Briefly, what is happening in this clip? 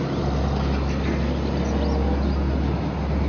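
Fuel tanker truck driving by on a road: a steady low diesel engine hum with road and tyre noise.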